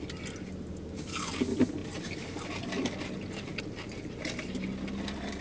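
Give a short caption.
Close-up eating sounds in a car cabin: chewing fried chicken tenders, small clicks and scrapes of handling food and the takeout packaging, and a sip from a fountain drink.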